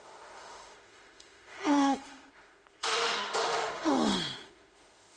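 A man's short effort groans, each falling in pitch, about two seconds in and again about four seconds in, with a sudden harsh burst of noise between them: straining under load during a set of cable flies.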